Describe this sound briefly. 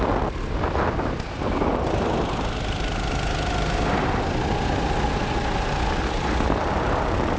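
Go-kart engine running hard through laps, heard from on board.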